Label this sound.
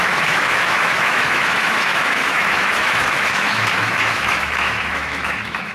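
applause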